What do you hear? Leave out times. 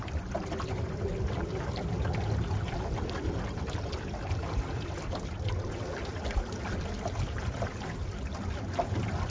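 Water sloshing and trickling along the hull of a small boat under way, with a steady low rumble of wind on the microphone.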